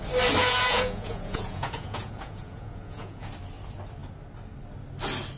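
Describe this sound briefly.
Plastic panels and parts of a Xerox WorkCentre copier being handled.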